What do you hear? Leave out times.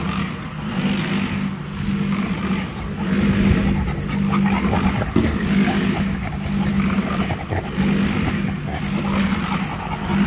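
Shar-pei puppies growling as they play over a toy.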